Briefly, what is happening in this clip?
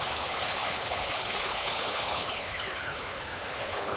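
Electric aluminium-cutting saw running free with no load, a loud steady motor and blade whir.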